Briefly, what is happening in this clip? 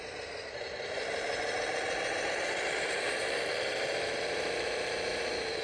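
Radio-controlled model tractors running. First, a tractor dug into sand rises and falls in pitch as its drive works against the sand.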